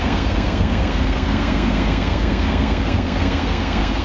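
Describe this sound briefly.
Wind on the microphone over a low rumble.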